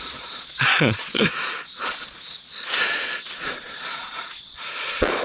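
Steady high-pitched buzzing of field insects. About half a second in come two short, loud cries that fall in pitch, and a single thump near the end.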